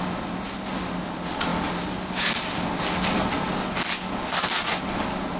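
Packing wrap rustling and crinkling in short bursts as a model airplane kit part is unwrapped by hand, the loudest bursts near the middle and about four and a half seconds in. A faint steady low hum runs underneath.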